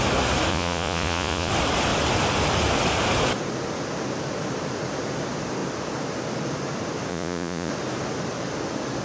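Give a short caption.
Fast-flowing floodwater rushing.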